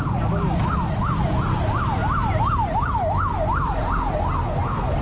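Emergency vehicle siren in a fast yelp, its pitch sweeping up and down about three times a second and fading near the end, over a low traffic rumble.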